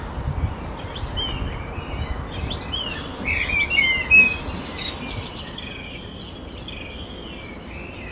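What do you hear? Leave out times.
Several small songbirds chirping and singing in short, varied phrases.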